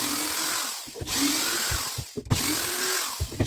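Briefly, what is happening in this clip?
Electric drill-driver backing the screws out of an OSB crate panel, run in many short bursts, its motor pitch rising and falling with each squeeze of the trigger.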